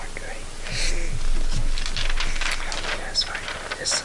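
Soft whispering, with a crackly run of small clicks and crinkles from about a second in, as from paper catalog pages being handled.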